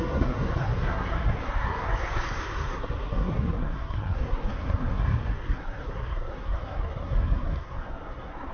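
Honda CB125F's single-cylinder engine running steadily at road speed, mixed with heavy low wind rumble on the rider's microphone.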